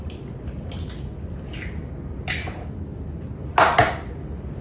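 Eggshell crackling faintly as fingers pull a cracked egg apart, then an egg knocked twice, sharply and loudly, on the rim of a glass mixing bowl about four seconds in.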